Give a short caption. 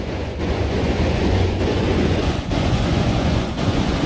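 Waterfall and river cascade rushing steadily, an even roar of falling water.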